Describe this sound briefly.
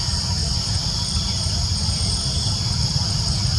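Steady chorus of insects: a shrill buzz held in several high bands, the highest of them pulsing, over a low rumble.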